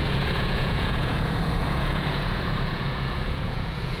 厚石群礁, Liuqiu Township - On the coast
Traffic Sound, On the coast, Sound of the waves, Birds singing
Pingtung County, Taiwan, 2 November, ~09:00